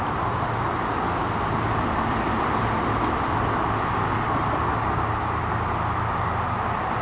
Sandbank on Rio Grande at Central Avenue. Recorded on Tascam DR-100MKII; Fade in/out 10 seconds Audacity, all other sound unedited.